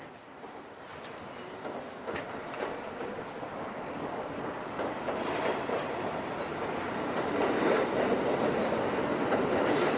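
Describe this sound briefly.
An R32 New York City subway train pulling out of the station.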